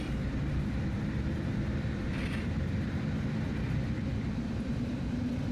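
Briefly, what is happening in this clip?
Fiat ALn668 diesel railcar heard from inside, its diesel engine running as it pulls out.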